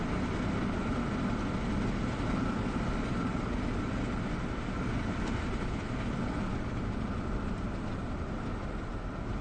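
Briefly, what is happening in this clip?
Steady road and drivetrain noise inside the cabin of a Toyota Camry Hybrid being driven.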